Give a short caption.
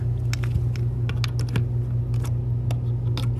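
Upright vacuum cleaner running on carpet.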